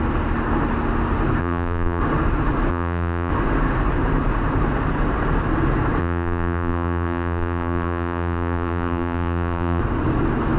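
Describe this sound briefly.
Steady road noise inside a car driving on a wet highway.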